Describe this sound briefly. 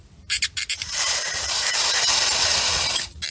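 Aerosol can of WD-40 Specialist Electrical Contact Cleaner spraying onto a car's mass airflow sensor. It goes as two long steady hisses, each opened by a few short spurts.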